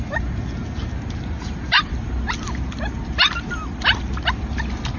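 A dog yipping in short, sharp cries, two loud ones about two and three and a half seconds in and fainter ones in between, over steady low background noise.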